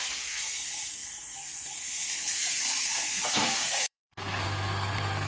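A loud, steady rushing hiss as the load pours out of a raised tipping tractor trolley. It cuts off about four seconds in, and a tractor's diesel engine then runs at a steady speed.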